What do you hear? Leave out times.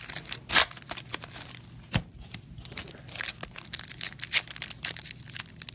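Foil trading-card pack wrappers crinkling and tearing open, with cards rustling as they are handled. It comes as irregular crackles and rustles in several bunches.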